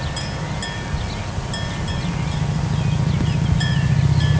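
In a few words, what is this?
goat bell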